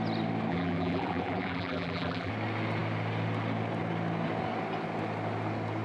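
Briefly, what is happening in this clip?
A tractor engine runs at a steady speed while pulling a tree-planting machine through the soil, giving an even, unchanging drone.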